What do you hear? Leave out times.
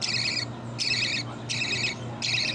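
Baby budgerigar chirping repeatedly while being hand-fed from a syringe.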